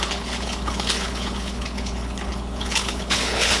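Dried broccoli pieces clicking and rustling as they are picked off a dehydrator tray and dropped into a plastic bag, light scattered ticks that pick up about three seconds in, over a steady low hum.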